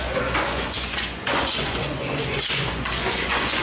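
Paper sticky notes being swept up by hand off a glass tabletop: a run of rustles and sharp little clicks and scrapes from about a second in, the loudest about two and a half seconds in.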